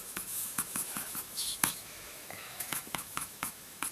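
Pencil scratching on paper in a series of short, quick strokes, about three a second, as grass blades are sketched. Faint.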